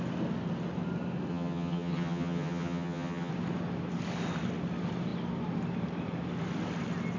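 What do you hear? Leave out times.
Small lake waves lapping at a stony shore, with wind on the microphone and a steady low hum running underneath.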